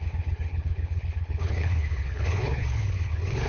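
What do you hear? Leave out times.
2011 Triumph Thunderbird 1600's parallel-twin engine idling with an even, pulsing exhaust beat, heard from close to the engine and pipes.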